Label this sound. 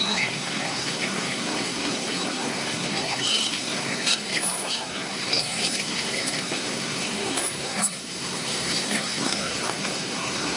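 vehicle horn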